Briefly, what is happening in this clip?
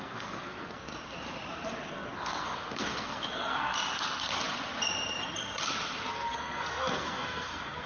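Badminton rackets hitting a shuttlecock during a doubles rally.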